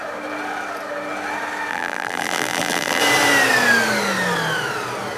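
Electric stand mixer's motor running with its balloon whisk beating egg whites into foam: a steady whine that grows louder about two seconds in, then falls in pitch from about three and a half seconds.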